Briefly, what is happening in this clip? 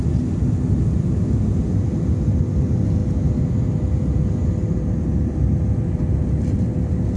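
Jet airliner cabin noise while climbing after takeoff: a steady rumble of the engines and the air outside, with a faint steady hum.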